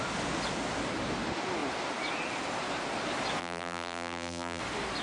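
Ocean surf breaking and washing up onto a sandy beach: a steady rushing hiss of the shore break.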